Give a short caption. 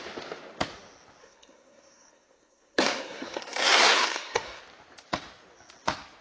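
A 2-inch nine-shot shell cake firing.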